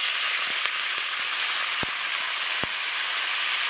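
Coconut oil and ghee sizzling steadily in an uruli as freshly added mint and pandan leaves fry, with two sharp pops about two and three seconds in.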